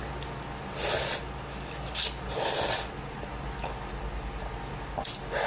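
Slurping instant ramyun noodles off chopsticks: four or five short, hissing slurps, with a couple of sharp clicks between them.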